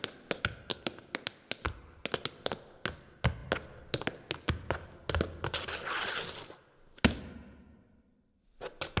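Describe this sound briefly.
Tap shoes striking a hard floor in a quick, irregular tap-dance routine.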